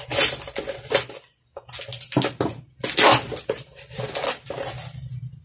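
Scissors slicing through packing tape on a cardboard parcel, with the tape tearing and the cardboard scraping in a run of short, scratchy strokes. The loudest rip comes a little past two and a half seconds in.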